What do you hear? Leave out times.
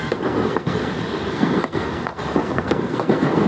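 Many aerial firework shells and firecrackers going off at once: a dense, unbroken run of bangs and crackle.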